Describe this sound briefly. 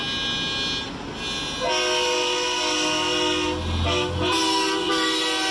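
Semi-truck air horns blowing long, chord-like blasts, one horn after another.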